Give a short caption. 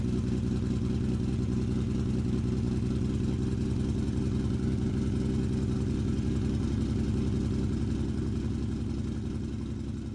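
Turbocharged BMW S38 straight-six engine running at a steady idle.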